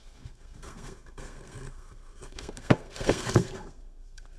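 Plastic-wrapped DVD and Blu-ray cases being handled and swapped: crinkling and rustling of the plastic, with a few sharp clacks of cases knocking together around three seconds in.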